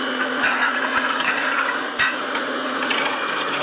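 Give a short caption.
Electric hand mixer whipping cream in a glass bowl: a few knocks and clinks.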